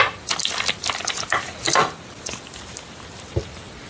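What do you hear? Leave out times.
Plastic gashapon toy capsule being opened and its paper insert pulled out and unfolded.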